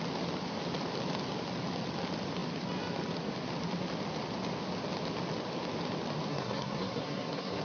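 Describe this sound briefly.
Steady wash of heavy rain and traffic moving through deep floodwater.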